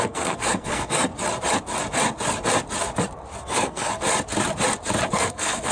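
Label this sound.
hand saw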